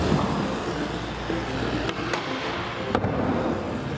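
Skateboard wheels rolling on a smooth concrete floor, with a few sharp knocks about two and three seconds in.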